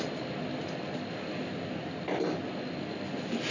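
Cardboard monitor box being handled and opened: a knock right at the start, a louder thump about two seconds in, and a softer scrape of cardboard near the end.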